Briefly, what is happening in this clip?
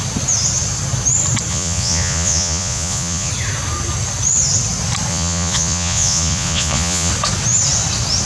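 Forest ambience.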